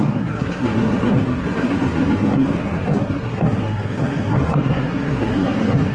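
Engines of a Chevrolet ambulance and a Ford SUV running as they roll slowly past: a steady low rumble with a few short sharp clicks.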